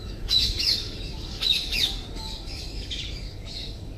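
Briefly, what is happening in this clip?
Birds calling.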